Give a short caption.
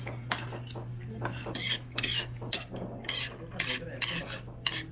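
Metal chopsticks and a metal spoon clinking and scraping against a ceramic plate again and again as leftover kimchi and cabbage are pushed together, over a steady low hum.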